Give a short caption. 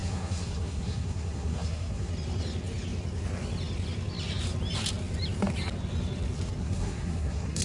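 Dry dust and crumbly dry mud handled in plastic basins.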